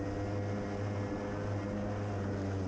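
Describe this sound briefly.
Kawasaki JS300 stand-up jet ski's two-stroke engine running at steady high revs under way.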